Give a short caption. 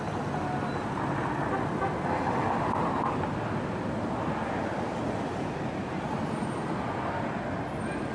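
Steady city street traffic noise.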